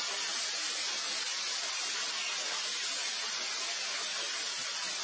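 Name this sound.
hiss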